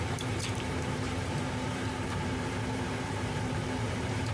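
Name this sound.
mechanical hum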